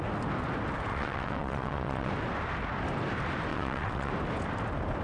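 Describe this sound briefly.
Wind buffeting the action camera's microphone, with tyre rolling noise, as a mountain bike rides fast down a dirt trail. It is a loud, steady rush with a heavy low rumble.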